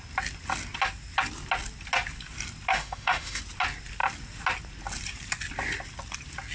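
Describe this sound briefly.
Water buffalo chewing wet water plants.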